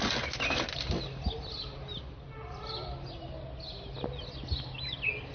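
A pigeon beating its wings inside a cardboard box, a quick flurry of flaps in about the first second. After that it settles, leaving only faint high chirps.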